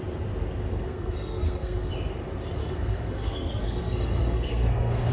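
Railway station platform ambience: a low steady rumble that grows a little louder in the second half, with a run of short high chirps starting about a second in.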